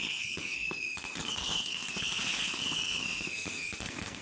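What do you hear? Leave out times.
Dense, continuous fireworks.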